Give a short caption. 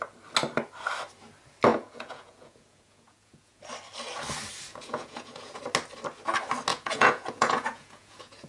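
Small plastic toy pieces being handled: sharp clicks and knocks as they are opened, snapped and set down on a tabletop.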